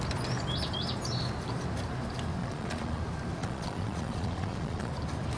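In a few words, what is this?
ratchet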